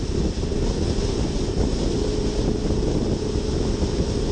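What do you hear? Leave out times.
Loud, steady wind rush buffeting the microphone, mixed with tyre and road noise from a car cruising at freeway speed, with a faint hum that comes and goes.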